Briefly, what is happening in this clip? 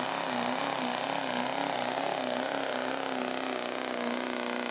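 Duramax diesel pickup at full throttle pulling a weight-transfer sled, its engine note held high and wavering under load.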